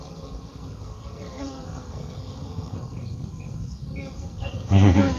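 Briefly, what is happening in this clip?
Honeybees on an open mating-nuc frame, humming steadily as a colony.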